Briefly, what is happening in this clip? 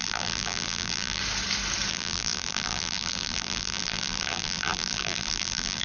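Tortang giniling patties (minced beef, vegetables, egg and flour batter) frying in oil in a nonstick pan.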